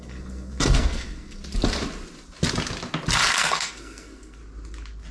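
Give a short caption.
Footsteps crunching over debris.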